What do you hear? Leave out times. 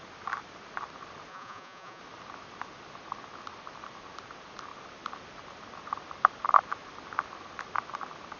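Highly amplified feeding sounds of an Angoumois grain moth caterpillar inside a maize kernel: irregular dry clicks and scrapes over a faint hiss as it eats out the grain.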